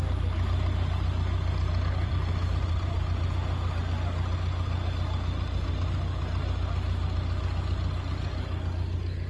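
Narrowboat diesel engine running steadily at low speed, a deep constant hum, easing off slightly near the end.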